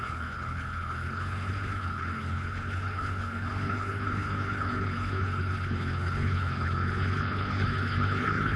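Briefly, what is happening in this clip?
ATV engines running.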